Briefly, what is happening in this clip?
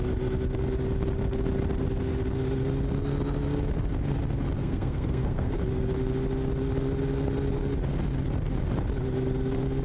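Kawasaki ZX-10R inline-four sports bike engine under way.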